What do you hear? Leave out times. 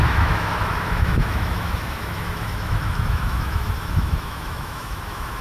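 A road vehicle passing.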